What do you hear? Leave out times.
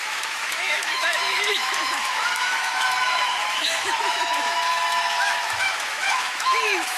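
A large audience applauding and cheering, with whoops and shouts from many voices over the clapping.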